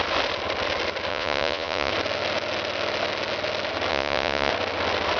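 BMW F 650 GS Dakar's single-cylinder engine running steadily at riding speed, its firing pulses a fast low throb. Wind and road noise rush over the mirror-mounted camera.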